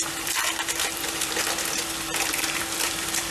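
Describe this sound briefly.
Ground beef and fried eggs sizzling in a stainless steel frying pan on a gas burner, a steady hiss with frequent small crackles and pops.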